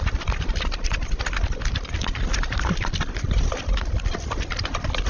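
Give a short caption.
Chewing and lip-smacking of two people eating soft-bun burgers: a dense, irregular run of wet mouth clicks and smacks.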